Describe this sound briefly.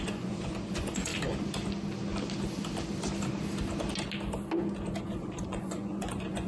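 Scattered sharp clicks and taps, a few in quick clusters, over a steady low hum.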